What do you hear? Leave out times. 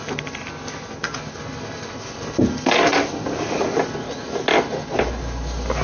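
Small metal parts of a Protank e-cigarette tank clicking and clinking as they are handled and fitted together: a few sharp knocks.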